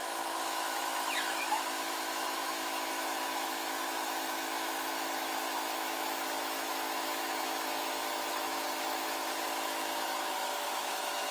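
Battery-powered Ryobi tire inflator running steadily, blowing air at about 46 psi through a ball-inflation needle to float a rubber golf grip onto the shaft.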